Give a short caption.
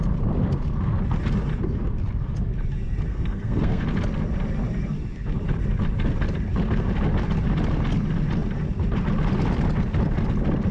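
Mountain bike descending a dirt trail: wind rushing over the camera microphone and the tyres rumbling over the ground, with frequent clicks and knocks from the bike over bumps.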